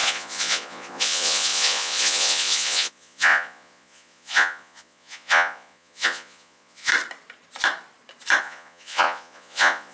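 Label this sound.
knife chopping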